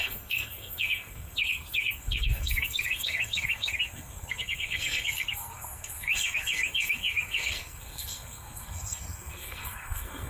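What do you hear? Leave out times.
Small birds chirping at dusk: short high chirps repeated in quick runs.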